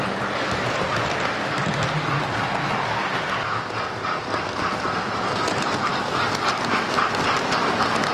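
Model railway trains running: a steady whirr of small electric motors and wheels on the rails, with clicking over the rail joints. The clicking gets denser and louder in the second half as a locomotive comes near.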